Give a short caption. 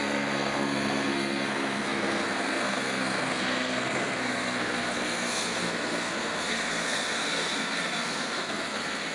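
Helicopter running on the ground with its rotor turning.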